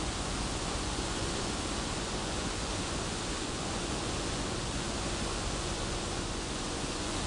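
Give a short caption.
Sunflower seed dehulling line running: a steady, loud rushing din from the dehullers, screens and separators, with a low machine hum underneath.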